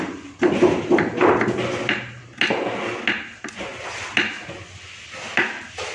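Kitchen knife cutting food against a wooden board by hand, making sharp irregular knocks about once a second.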